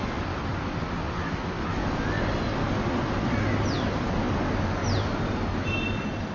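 Street ambience: a steady low rumble of distant traffic, with a bird giving short, high, falling calls three times.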